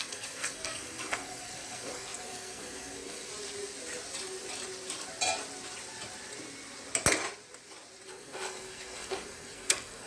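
Onion-tomato masala sizzling in oil in a small steel kadhai while a steel spoon stirs and scrapes it, with clicks and a few sharp knocks of the spoon against the pan, the loudest about six and a half seconds in.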